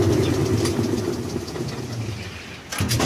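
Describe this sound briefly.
Kenmore Series 90 top-load washing machine running with a steady low hum.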